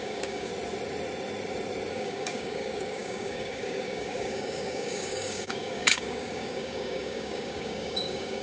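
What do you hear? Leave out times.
Ramyeon broth boiling hard in a thin aluminium pot: a steady bubbling hiss with a few light clicks.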